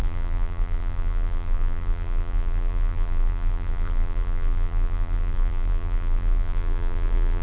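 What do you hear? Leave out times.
Semi-truck diesel engine idling steadily, heard from inside the cab as a low, even rumble.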